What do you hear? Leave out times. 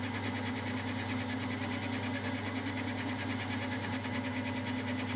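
Milling machine running steadily, a 60-degree dovetail cutter taking a cut along the ways of a cast-iron model lathe bed.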